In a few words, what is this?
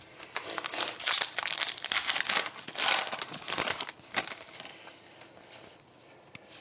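foil wrapper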